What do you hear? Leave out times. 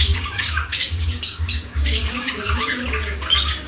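Swallows twittering, several birds at once in rapid chirps and trills.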